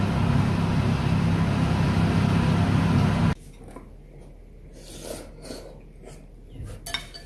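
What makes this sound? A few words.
spoon and bowl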